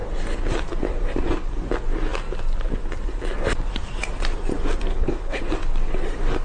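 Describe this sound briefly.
Close-miked chewing of soft, powdery crushed ice: a dense, continuous run of small crunches and crackles. A metal spoon scrapes through the ice in the bowl now and then.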